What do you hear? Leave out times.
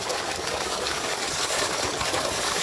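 Water poured in a heavy stream from a vessel, gushing steadily and splashing onto the ground.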